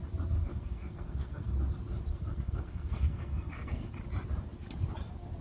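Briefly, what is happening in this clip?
A large dog panting and breathing hard while gripping and tugging a rope toy.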